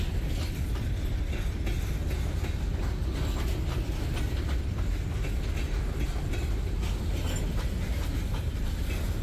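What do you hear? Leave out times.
Freight train hopper cars rolling past: a loud, steady rumble of the wheels and car bodies, with frequent short clicks from the wheels on the rail.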